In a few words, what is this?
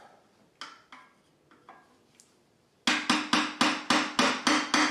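hammer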